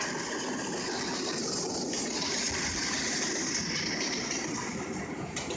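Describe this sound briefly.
A Norfolk Southern freight train ploughs through a trailer stuck on a level crossing. The crash and scraping debris merge into the loud rumble of the locomotive and tank cars rolling past.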